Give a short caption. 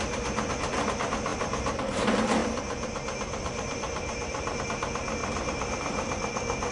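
Electric sectional drain-cleaning machine running steadily, its spinning steel cable being fed down a clogged dishwasher drain line, with several sharp knocks as the cable works along the pipe.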